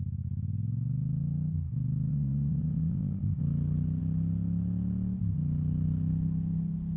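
Yamaha MT-07's parallel-twin engine accelerating up through the gears, its pitch rising and dropping back at upshifts about one and a half, three and five seconds in, then pulling steadily.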